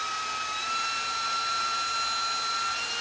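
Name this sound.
hair dryer fan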